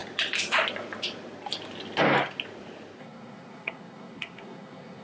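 Drinking from a glass of ice water: small clinks and gulps in the first second or so, then one loud, short breath out about two seconds in, and a few faint ticks after.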